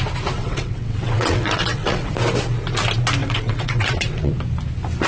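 Irregular scuffs and clicks of a person crawling over dirt and rough ground in a crawl space while handling the phone, with a steady low hum underneath.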